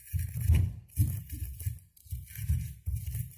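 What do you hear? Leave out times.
Stone pestle grinding and pounding fresh garlic, shallots, galangal and chilies into a paste in a volcanic-stone mortar (cobek and ulekan), in rough, uneven strokes.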